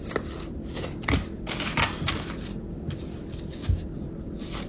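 Donruss basketball trading cards being flipped through by hand one after another: faint, soft flicks and slides of card stock at an irregular, quick pace.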